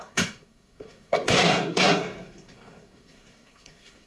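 Knocks and clatter of a metal frying pan: a short knock just after the start, then two loud hits about a second and a half and two seconds in, dying away over the next second.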